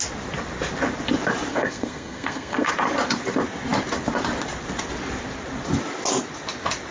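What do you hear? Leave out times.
Plastic coolant reservoir bottle being handled and worked into place by gloved hands among the motorcycle's hoses.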